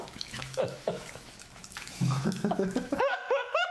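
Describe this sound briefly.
Watermelon popping candy crackling and fizzing in mouths as a rapid scatter of tiny pops.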